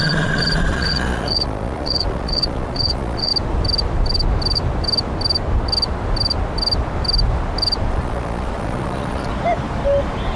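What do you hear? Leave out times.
Outdoor nature ambience.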